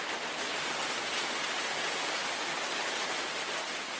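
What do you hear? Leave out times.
Rain falling steadily, an even, dense patter of drops with nothing else heard.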